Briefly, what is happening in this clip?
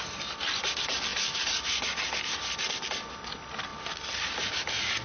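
Sandpaper rubbed quickly back and forth over a motorcycle handlebar grip, roughing up its surface.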